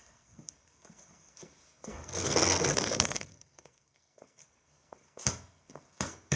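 Football being kicked and bounced: a thud at the start, a scuffing noise lasting about a second from one and a half seconds in, a short lull, then a quick run of thuds near the end as the ball is played again.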